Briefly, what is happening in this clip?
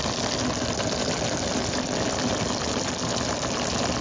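Pot of pork caldereta stew bubbling as it simmers.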